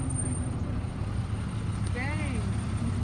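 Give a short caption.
Steady low rumble of a car's engine and road noise, heard from inside the cabin.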